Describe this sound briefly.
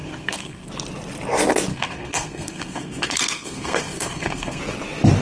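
Close-miked eating sounds: chewing and mouth noises with scattered sharp clicks of chopsticks.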